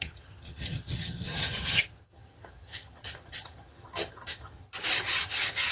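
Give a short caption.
Filler being spread and scraped onto a steel sheet-metal cover with a plastic spreader, in short irregular strokes.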